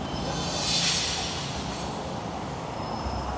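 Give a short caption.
Busy street traffic of motorcycle taxis, minibuses and cars, with engines running and tyres on the road.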